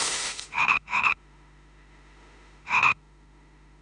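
A frog croaking three times, two calls close together about a second in and a third near three seconds in, after a noise that fades out at the start.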